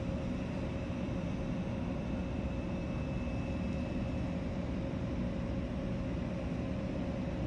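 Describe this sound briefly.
Steady low drone of a ship's engine and machinery, with a constant hum and a thin high whine on top, heard from inside the vessel.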